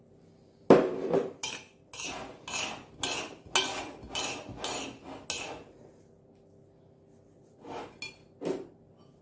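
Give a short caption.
Metal spoon scraping and clinking against a ceramic plate as it stirs damp couscous.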